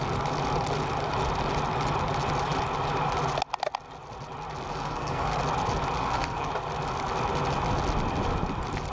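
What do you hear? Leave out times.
Steady rush of wind and road noise on a camera riding in a bunch of racing bicycles, with no voices.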